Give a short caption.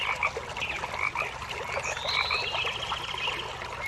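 A chorus of frogs croaking, with many short calls overlapping.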